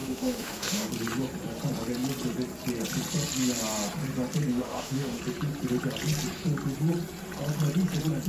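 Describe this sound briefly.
Salon basin hand shower spraying water over hair during a rinse.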